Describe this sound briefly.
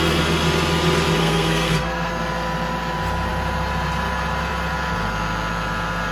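An iRobot Roomba i7 robot vacuum's motors run with a steady whirr and hum as it drives across a tile floor back to its charging base.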